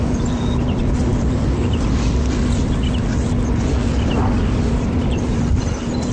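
Hose-fed spray wand applying wood cleaner to a wooden fence, over a steady low hum.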